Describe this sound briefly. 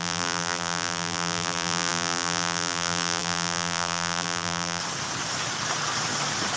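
Vehicles wading through floodwater: a steady rush of water sprayed by the wheels.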